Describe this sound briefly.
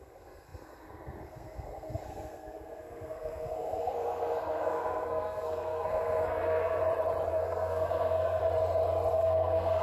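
A vehicle engine passing by.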